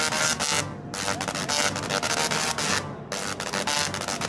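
Two singing Tesla coils playing a tune with their sparks: a harsh, buzzy electric rasp sounding the notes, with short breaks about a second in and just past three seconds in.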